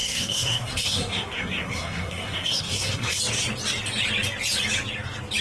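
Small cage birds chirping repeatedly in quick, high notes, over a faint steady low hum.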